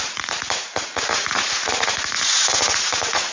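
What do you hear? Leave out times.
A rapid barrage of consumer fireworks.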